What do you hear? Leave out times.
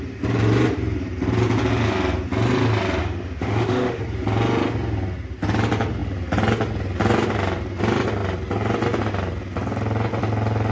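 1960 Norton Manx 30M's 500cc single-cylinder engine running, the throttle blipped again and again so the revs rise and fall.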